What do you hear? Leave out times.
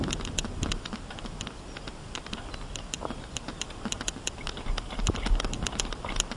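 Mountain bike rolling over a rocky single-track trail: a steady run of irregular clicks and rattles from the tyres on loose stones and the bike's parts shaking.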